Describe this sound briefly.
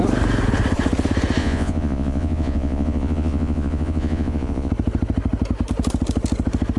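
Single-cylinder 250cc dual-sport motorcycle engine running hard.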